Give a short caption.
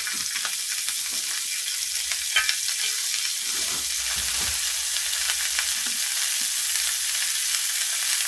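Thin-sliced pork belly sizzling steadily in a cast-iron pan, with a few light clicks scattered through the sizzle.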